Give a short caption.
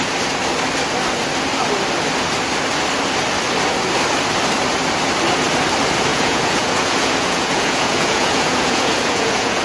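A large pan of rosogollas boiling hard in sugar syrup over a burner: a steady rushing, bubbling noise, with a few light clicks of a ladle against the pan.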